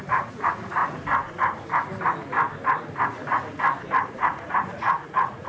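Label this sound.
model locomotive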